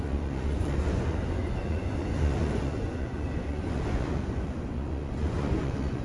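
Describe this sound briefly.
Norfolk Southern freight train rolling past, a steady loud rumble of car wheels on the rail.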